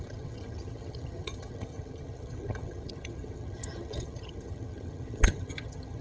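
Close-miked chewing of a mouthful of okra stew with meat and rice, with scattered small wet mouth clicks and two sharper clicks near the end. A faint steady hum runs underneath.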